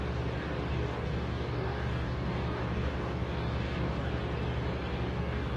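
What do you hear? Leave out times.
Steady low hum with a faint even hiss over it, unchanging throughout.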